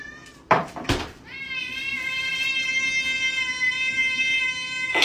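A cat gives one long, steady yowling meow, lasting about three and a half seconds and rising in pitch at its start. Two sharp knocks come just before it, and a loud brief rush of noise cuts in at the end.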